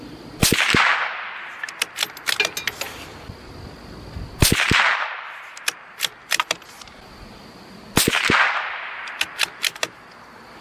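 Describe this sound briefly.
CZ 457 bolt-action .22 LR rifle firing supersonic Remington Thunderbolt rounds.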